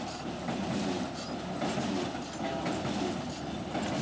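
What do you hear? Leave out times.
Water-well drilling rig running while it bores: its engine runs steadily under a constant rattling, clanking clatter from the drilling machinery, with brief squeaks now and then.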